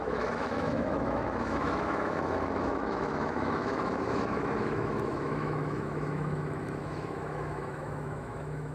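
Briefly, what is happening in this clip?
Four radial engines of a B-24 Liberator running as it taxis.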